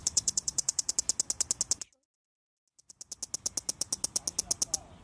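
Headless cicada still clicking in a fast, even pulse train, about a dozen clicks a second, which the uploader puts down to its nerves alone. The clicking cuts off abruptly about one and a half seconds in, resumes after a second's gap for about two seconds more, then stops, leaving a faint hiss.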